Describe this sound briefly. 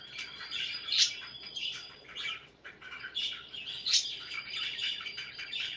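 Caged budgerigars chattering and warbling continuously.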